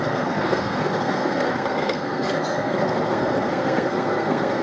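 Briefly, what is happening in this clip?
Steady machine-shop din of lathes and other metalworking machinery running.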